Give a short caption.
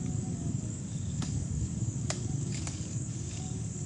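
Insects buzzing steadily at a high pitch over a low rumble.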